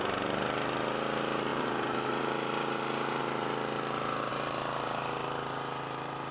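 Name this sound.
lawn mower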